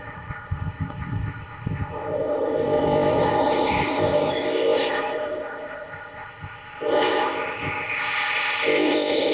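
Diesel locomotive's multi-note chord horn sounding in long blasts, with short breaks about six and a half and about eight and a half seconds in, and loudest at the end as the train with its snow plow reaches the crossing. A rushing hiss grows from about seven seconds in as the plow comes up.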